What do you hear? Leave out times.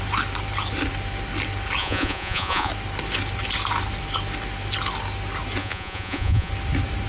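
Freezer frost being bitten and chewed.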